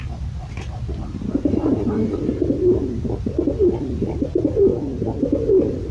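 Domestic pigeons cooing, a dense run of overlapping low coos that starts about a second in and stops near the end.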